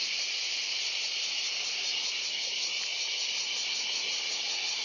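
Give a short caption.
A steady high buzzing hiss with a fast fine pulse is the loudest sound throughout.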